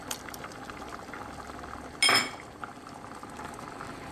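Ginger-garlic paste sizzling and crackling steadily in hot cooking oil in a nonstick frying pan. A brief louder ringing clink comes about halfway through.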